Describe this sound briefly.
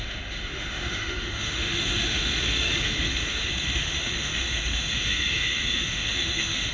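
Motorcycle riding at road speed: a steady rush of wind on the camera's microphone, with engine and tyre noise underneath.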